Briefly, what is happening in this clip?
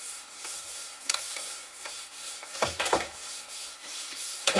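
Bare hand rubbing a beeswax and coconut oil mixture into the face of a thick wooden cutting board: a soft rubbing swish in repeated strokes.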